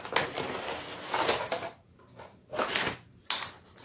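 A cardboard retail box being opened by hand, its packaging rustling and scraping for the first couple of seconds. Then come a few short scrapes and knocks as a plastic tray is pulled out, the sharpest about three and a half seconds in.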